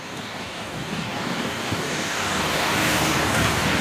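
Road traffic: an approaching vehicle's engine rumble and tyre noise growing steadily louder, with a single short click just after the start.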